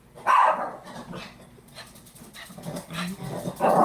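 A small dog barks once, sharply and loudly, about half a second in, followed by fainter low noises from the dog.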